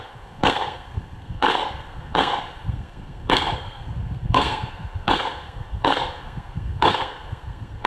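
Pistol fired in a steady string of about ten single shots, roughly one a second, each trailing off with a short echo.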